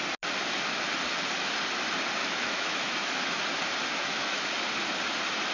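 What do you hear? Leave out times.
Mountain waterfall pouring down a rock face: a constant, even rush of falling water.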